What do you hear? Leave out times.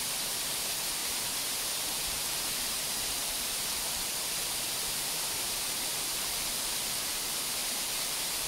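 Waterfall: a steady, unchanging rush of falling water, heaviest in its hiss.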